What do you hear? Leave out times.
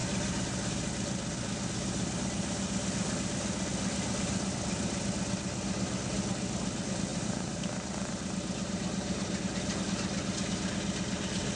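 Boeing B-17 bomber's Wright R-1820 Cyclone radial engines idling after start-up, a steady, unbroken rumble.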